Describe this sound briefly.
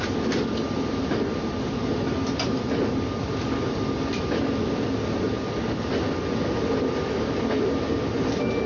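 Y2 diesel multiple unit running at speed, heard from the driver's cab: a steady drone of engine and running gear, a faint steady whine, and scattered sharp clicks from the wheels on the track.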